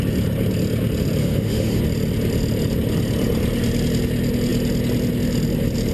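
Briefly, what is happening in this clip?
The Zlin Z-126's four-cylinder Walter Minor engine running at low taxi power, heard from inside the cockpit. It runs steadily, with small rises and falls in pitch as the throttle is worked.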